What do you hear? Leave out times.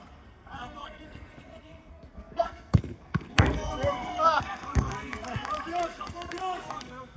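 Five-a-side footballers shouting and calling to each other, with sharp thuds of the ball being kicked.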